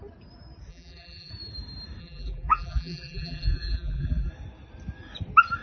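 A young dog that has been hit by a car and cannot move its hind legs whines in distress in long, high, slowly falling whines, with short sharp yelps about two and a half seconds in and near the end.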